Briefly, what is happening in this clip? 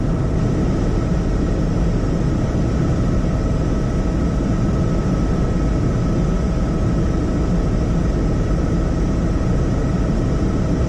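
Helicopter in flight, heard from on board: a loud, steady din of engine and rotor with a steady high whine over it.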